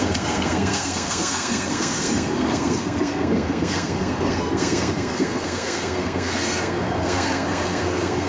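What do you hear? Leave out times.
Freight train cars, including covered hoppers and tank cars, rolling past, their steel wheels rumbling and clacking over the rail joints in a steady, loud clatter.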